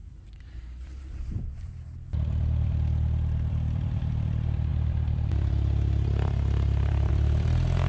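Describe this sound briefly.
A few knocks and clatters.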